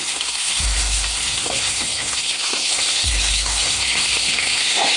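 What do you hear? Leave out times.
Whole tomatoes sizzling steadily in hot oil in a metal pan as they are sautéed.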